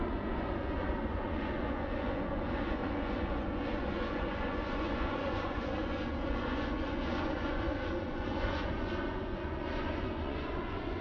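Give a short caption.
Airbus A320-200 airliner flying low on approach with its landing gear down: a steady jet-engine rumble whose tone sweeps down and back up as the aircraft passes over.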